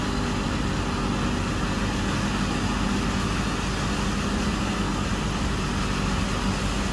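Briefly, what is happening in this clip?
New Holland FX38 self-propelled forage harvester running steadily under load, its engine and cutterhead chopping maize and blowing the chopped silage out through the spout into the trailer alongside, mixed with the tractor pulling that trailer.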